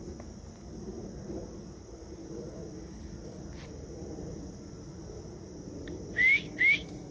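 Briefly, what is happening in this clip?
Steady high-pitched insect drone in leafy woodland.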